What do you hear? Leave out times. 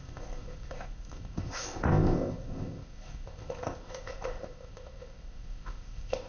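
Cardboard graphics-card box being opened and handled: light scrapes, taps and rustles.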